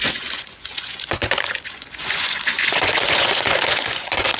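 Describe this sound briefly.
Blood cockles poured and jostled in a plastic basket: many shells clattering against each other and the plastic in two long spells, with single clicks between them.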